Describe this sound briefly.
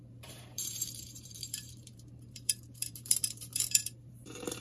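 Glass or crockery clinking.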